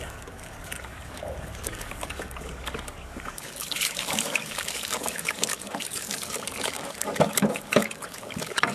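Wet squelching and slapping of hands rubbing a yellow spice marinade into a whole skinned goat carcass. About three seconds in it becomes a dense run of sharp wet smacks, which stop abruptly just before the end.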